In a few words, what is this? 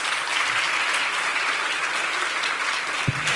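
applause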